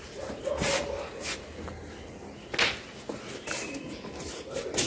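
Soft rustling of blankets and bedding being handled at an open car boot, with one sharp click about three seconds in.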